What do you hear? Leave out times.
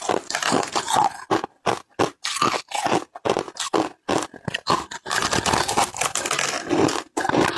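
Close-up crunching of packed crushed ice being bitten and chewed: a dense, rapid crackle of ice grains breaking that goes on almost without pause.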